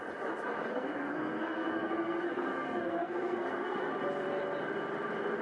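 Karosa B931E city bus's diesel engine and drivetrain running under way, with its pitch rising in the middle as the bus gathers speed.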